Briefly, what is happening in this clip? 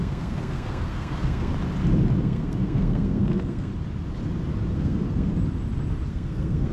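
Steady rain with thunder rolling in long swells of low rumble.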